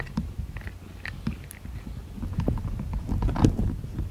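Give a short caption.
A cat's fur being brushed with a rubber grooming brush close to the microphone: soft, irregular clicks and rustles.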